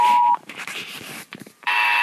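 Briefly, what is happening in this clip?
Emergency Alert System attention signal played through laptop speakers.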